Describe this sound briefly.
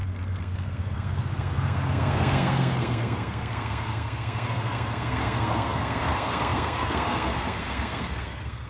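GE diesel-electric locomotive hauling a passenger train past at speed.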